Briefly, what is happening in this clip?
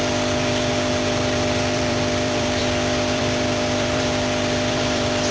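Steady electrical hum with a constant hiss, made of several steady tones that do not change.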